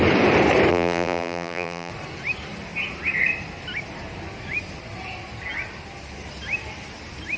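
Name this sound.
bird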